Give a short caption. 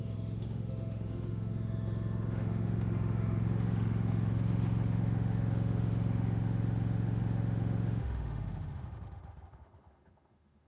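Troy-Bilt Mustang Z54 zero-turn mower's engine running as the mower drives up towing a lawn cart, growing louder as it comes closer, with a whine that rises in pitch.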